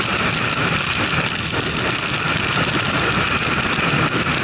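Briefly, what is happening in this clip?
Motorcycle cruising at about 100 km/h: a steady rush of wind over the onboard camera mixed with engine and road noise, unchanging throughout.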